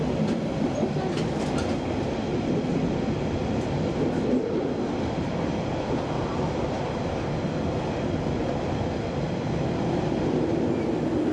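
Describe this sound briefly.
Diesel railcar running, heard from inside the car: a steady rumble of the wheels on the track under the diesel engine's noise.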